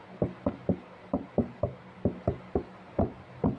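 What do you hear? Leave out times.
Fingers tapping on the recording phone close to its microphone: about twenty sharp taps in short, uneven runs.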